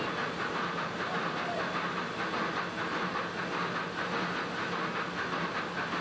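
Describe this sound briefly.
S.S. Badger's Skinner Unaflow steam engine running at speed in its engine room: a steady hiss of steam with a fast, even clatter running through it.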